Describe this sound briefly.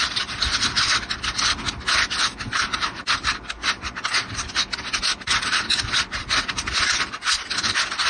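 4x4 Rubik's cube being turned rapidly by hand: a dense, unbroken run of small plastic clicks and scraping as its layers rotate.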